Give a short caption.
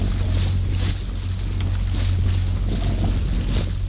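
Small motor boat's outboard engine running steadily, with wind on the microphone and water rushing by.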